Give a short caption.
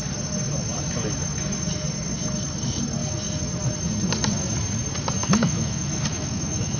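Insects in the forest keep up one steady high-pitched whine.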